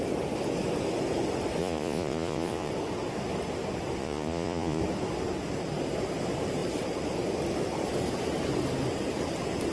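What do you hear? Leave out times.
Steady rush of a shallow mountain stream flowing over rocks.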